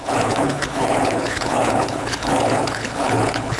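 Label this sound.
machine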